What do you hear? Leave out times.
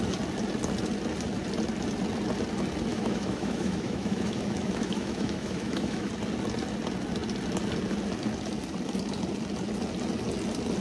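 Steady rain falling on a car's windscreen and roof, heard from inside the car: an even, low drumming hiss with faint ticks of single drops.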